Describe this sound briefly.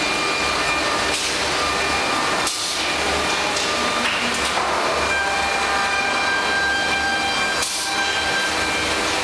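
HOMAG CNC woodworking line with its vacuum-cup panel loader in operation: steady machine noise carrying several steady whining tones over a low hum that pulses on and off.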